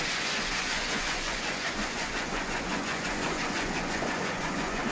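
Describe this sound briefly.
'Lord Nelson' class 4-6-0 steam locomotive No. 30857, a four-cylinder engine, pulling away with a passenger train.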